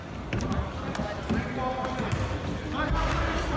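A basketball bouncing on a hardwood gym floor during play, several irregular bounces with the heaviest thump about two and a half seconds in, over voices echoing in the gym.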